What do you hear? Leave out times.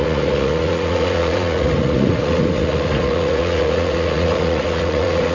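Motorboat engine running.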